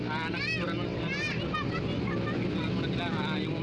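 A steady low motor rumble under talking, with two short high rising-and-falling calls about half a second and one and a half seconds in.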